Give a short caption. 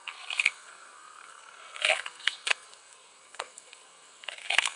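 Crisp crunching of bites into a firm, raw, peeled fruit: sharp cracks and crunches come at irregular moments.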